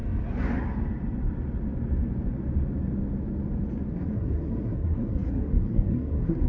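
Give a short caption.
A car driving steadily along an open road, heard from inside: a constant low rumble of engine and tyres. Three short whooshes come through.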